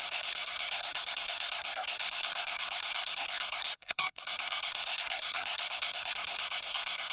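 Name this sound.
static noise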